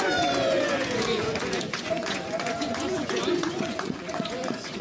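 Distant voices of footballers on the pitch shouting and calling out as they celebrate a goal, with scattered light knocks; the sound fades toward the end.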